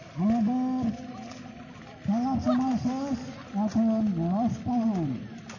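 A voice in four drawn-out phrases, each about a second long, sliding up and down in pitch.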